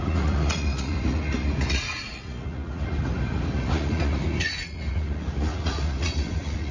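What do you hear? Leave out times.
Covered hopper cars of a freight train rolling past close by: a steady rumble of steel wheels on rail with sharp clicks and clanks as the wheels pass over the rail joints.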